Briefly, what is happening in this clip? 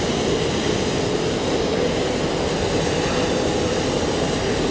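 Oxy-acetylene cutting torch hissing steadily as it cuts through steel pipe.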